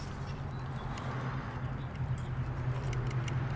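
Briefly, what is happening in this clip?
A steady low mechanical hum, like a motor running, with a few short clicks from a caulking gun as silicone sealant is squeezed out.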